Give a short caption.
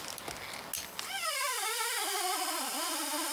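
Angle grinder grinding the cast metal parts of an old jack, in several separate passes that start and stop abruptly.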